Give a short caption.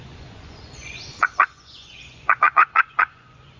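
Turkey yelping: two single sharp notes.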